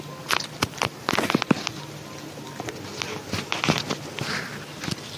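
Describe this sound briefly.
Young macaque biting and chewing watermelon.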